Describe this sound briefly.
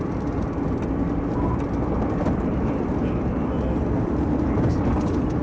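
Steady road, tyre and engine noise heard inside a police patrol car driving at over 100 mph.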